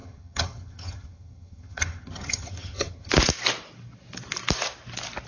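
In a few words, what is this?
slime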